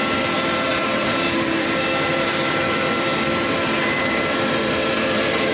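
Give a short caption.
Woodmaster four-axis, 16-tool CNC machining centre running, its router spindles cutting wooden chair legs: a loud, steady whine of several held tones over a dense cutting noise.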